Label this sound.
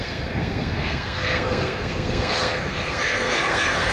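jet aircraft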